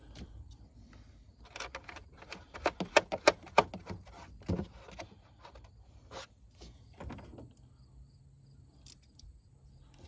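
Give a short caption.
Scattered clicks, taps and light metallic rattles of hand work in an engine bay as the nuts are put back onto the plastic engine cover of a Ford 2.7 EcoBoost V6.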